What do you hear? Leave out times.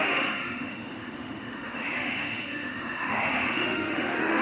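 Road traffic passing close by, vehicles going by in swells of engine and tyre noise.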